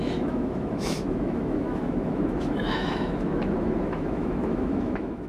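City street traffic: a steady rumble of passing vehicles with a few short hisses. It cuts off suddenly near the end.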